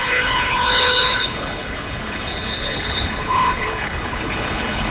At the place du 14 januar 2011, a big traffic circle, on an early afternoon.
The sound of dense street traffic and the whistles of two policemen.
international city scapes - social ambiences and topographic field recordings